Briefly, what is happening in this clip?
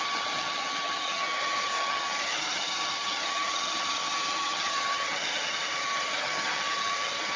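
Hair dryer switching on.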